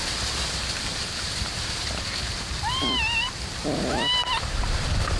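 Cats eating raw fish, with a steady crackle of chewing, and a cat meowing twice with short rising calls, about three and four and a half seconds in.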